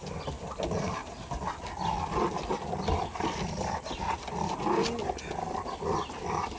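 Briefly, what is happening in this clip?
A chocolate Labrador puppy and a Golden Retriever play-growling steadily as they tug at a toy between their teeth, with claws tapping and scrabbling on wooden deck boards.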